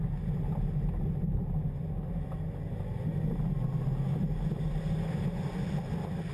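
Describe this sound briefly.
2011 Subaru WRX's turbocharged flat-four engine running hard while driving fast over gravel, with road and wind noise over it. The sound is loud and steady.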